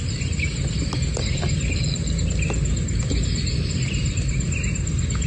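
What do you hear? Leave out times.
Outdoor ambience: a steady low rumble, with faint bird chirps here and there.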